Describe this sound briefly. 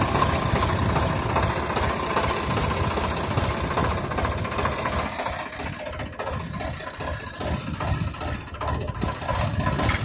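Swaraj 960 FE tractor's three-cylinder diesel engine running steadily while the tractor labours with a rear wheel sunk in wet mud.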